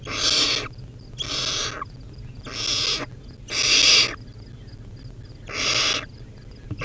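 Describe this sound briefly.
Barn owl nestling giving its hissing, snore-like begging calls.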